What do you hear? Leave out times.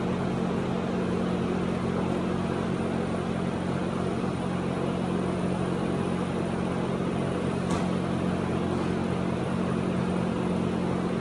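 Steady motor hum under a constant rushing noise, even and unchanging in pitch and level.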